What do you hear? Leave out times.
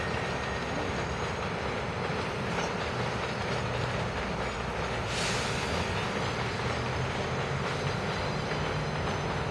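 R62A subway train rolling past in a rail yard: a steady rumble of the cars and wheels on the track.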